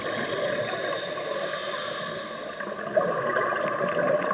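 Underwater sound of a scuba diver breathing through a regulator. A hissing inhale runs through the first half, then exhaust bubbles gurgle with small clicks.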